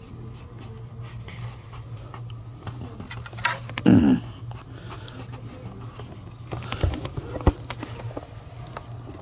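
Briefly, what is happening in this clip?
Night insects chirring in a steady high-pitched chorus.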